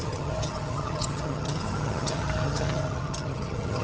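Remote-operated power sliding door on a Toyota Hiace van running open: a faint, steady motor hum with a few light clicks.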